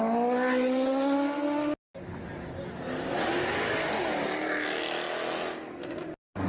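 Car engines accelerating away in short clips that cut off abruptly: first an engine revving up with steadily rising pitch, then a red Jaguar F-Type driving past, then another car's engine running at a steady pitch.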